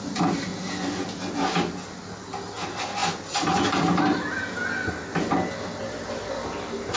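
Kitchen handling sounds: a utensil and a frying pan knocking now and then on a gas hob, several separate clunks with a cluster about three and a half seconds in and the loudest near the end.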